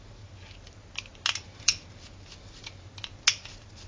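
A small screwdriver working the screw terminals of a Bluetooth amplifier board, giving a string of light clicks and scrapes, the loudest about one and a half, two and three and a half seconds in.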